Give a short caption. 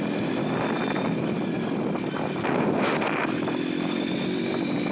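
Motorcycle engine running under way, its pitch shifting slightly as the rider varies speed.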